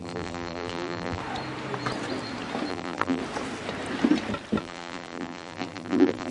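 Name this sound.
food handling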